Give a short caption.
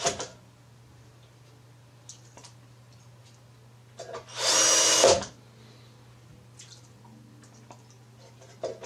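Cordless drill/driver driving screws into the sheet-metal blower housing: the motor runs in short bursts, about seven in all, with small clicks and taps between them.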